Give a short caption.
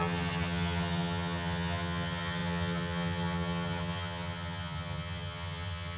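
An SUV's engine running as it pulls away towing a trailer loaded with a tractor, with tyre noise on gravel. The sound fades steadily as the vehicle drives off.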